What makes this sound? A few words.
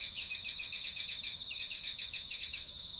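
bird and insects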